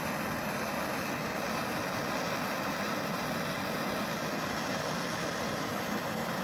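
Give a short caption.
Hand-held, hose-fed gas torch burning with a steady rushing noise as its flame heats a steel screwdriver shank clamped in a vise.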